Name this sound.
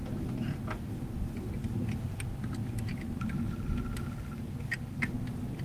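nut loosening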